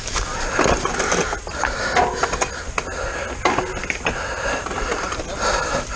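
Mountain bike ridden over rocky, muddy singletrack: irregular sharp knocks and rattles from the bike and its tyres hitting stones, over a steady rush of tyre and wind noise. The loudest knock comes about a second in.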